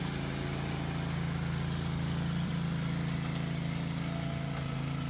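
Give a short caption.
Ramrod 750A mini skid loader's engine running steadily while the machine is driven with a loaded bucket, its level dipping a little at times.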